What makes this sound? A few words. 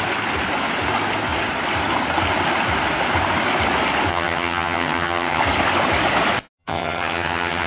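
stream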